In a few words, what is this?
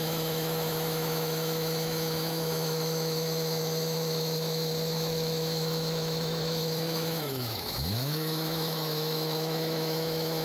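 concrete saw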